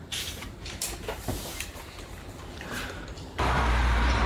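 A few faint clicks, then, about three and a half seconds in, a sudden loud rushing noise with a deep rumble lasting about a second.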